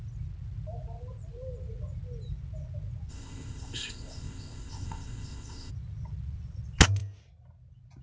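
A single shot from a bullpup air rifle firing a slug: one sharp crack about six and a half seconds in, the loudest sound here. Before it, a low steady rumble and a few short bird calls.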